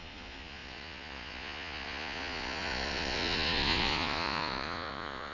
Sound effects > Vehicles
tampere car18
vehicle, automobile